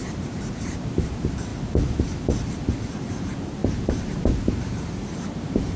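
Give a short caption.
Whiteboard marker writing on a whiteboard: irregular short taps and scratches of the felt tip as the words are written.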